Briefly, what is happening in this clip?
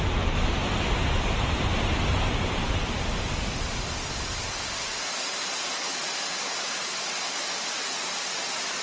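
Waterfall noise throughout. First a tall, 70 m waterfall gives a steady, deep rush of falling water.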